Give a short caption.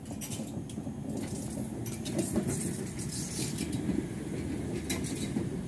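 Class 35 steam locomotive 35 1097-1 running light past at low speed, with a rumble and irregular clicks and clanks from its wheels and running gear over the rail joints.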